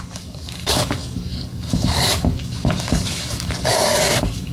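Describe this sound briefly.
Flat shoelaces being pulled and slid through the eyelets of a white leather sneaker by gloved hands: irregular short rubbing and scraping strokes.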